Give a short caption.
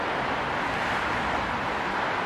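City street traffic.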